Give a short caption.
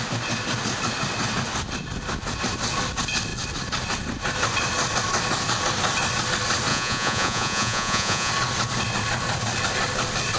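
Southern Pacific #2472, a 4-6-2 Pacific steam locomotive, approaching along a curving track, growing steadily louder as it nears.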